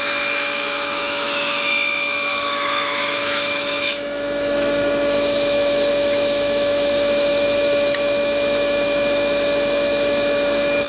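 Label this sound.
table saw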